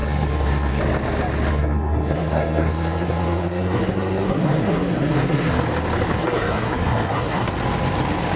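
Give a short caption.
A bus engine running and revving under load.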